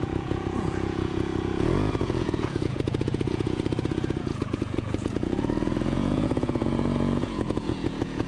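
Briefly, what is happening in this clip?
GasGas 280 trials motorcycle's two-stroke single-cylinder engine running at low revs with occasional throttle blips.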